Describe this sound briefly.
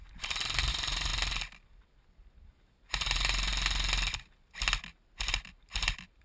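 Airsoft rifle firing on full auto.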